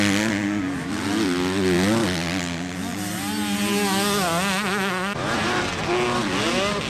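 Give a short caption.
Motocross dirt bike engines revving hard, their pitch rising and falling with throttle and gear changes. The sound breaks off suddenly a few times as one passage gives way to the next.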